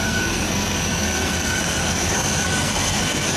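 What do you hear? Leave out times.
Freight train of covered wagons rolling past. The diesel locomotives' engines hum steadily through the first part.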